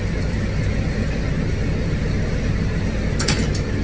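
A steady low machine hum, with one short crisp snip of grooming shears near the end.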